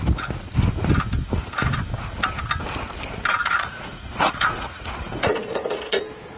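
Scattered, irregular metal clicks and clinks as a stick-welding electrode holder and rod are handled and set against a steel plate, with no steady arc running.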